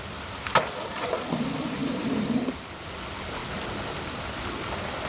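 Shallow stream of running water, a steady rushing hiss, with a sharp click just after the start and a loud sharp knock about half a second in.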